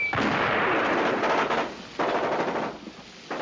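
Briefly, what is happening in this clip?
Battle-scene gunfire: long bursts of rapid machine-gun fire mixed with rifle shots, broken by short lulls.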